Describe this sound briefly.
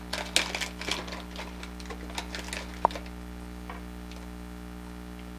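Light clicks, taps and rustling from handling soft-plastic fishing baits and their packages on a table, over a steady electrical hum.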